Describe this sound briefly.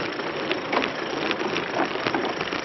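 Recumbent tadpole trike rolling along a slatted boardwalk: a steady patter of tyres over the deck with rattling and small clicks from the frame and the chain rubbing in its guard.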